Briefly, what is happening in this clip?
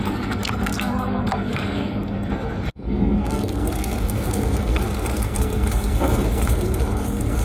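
Hands swishing soaked split moong dal in a steel bowl of water, with small splashes and clicks.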